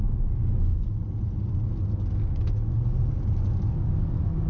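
Steady low road and engine rumble heard inside the cabin of a Volkswagen Tiguan 1.5 TSI on the move.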